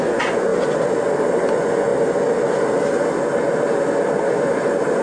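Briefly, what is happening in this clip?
TS8000 air/propane torch firing into a Kaowool-lined stacked brick furnace, its flame making a steady rush while it heats a crucible.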